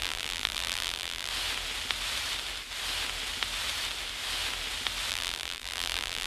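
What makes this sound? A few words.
hiss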